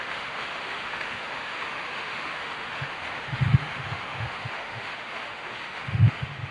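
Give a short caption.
Audience applauding steadily.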